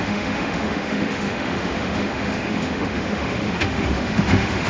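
Model train running along the layout track: a steady whirring rumble of motor and wheels, with a few sharp clicks over the rail joints about four seconds in.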